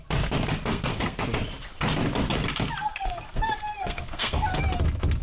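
A rapid run of thunks and knocks, with a voice heard from about three to five seconds in.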